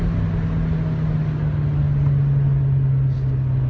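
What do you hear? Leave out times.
Engine and road noise inside a MINI John Cooper Works, the turbocharged four-cylinder holding a steady note under a constant tyre rumble.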